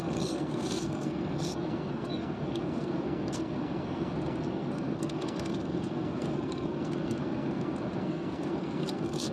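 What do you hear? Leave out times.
Steady low rumble of a car cabin, engine and road noise, running evenly throughout, with scattered light clicks and crinkles from a foil card packet being handled.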